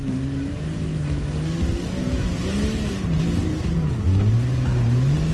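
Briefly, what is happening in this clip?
Lifted Jeep's engine revving up and down under load as it crawls up a rocky slope.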